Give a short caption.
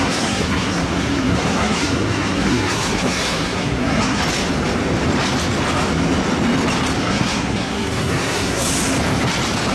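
Intermodal freight train's container and trailer wagons rolling past, a steady rumble with continual clacking of wheels over rail joints and an occasional brief wheel squeal.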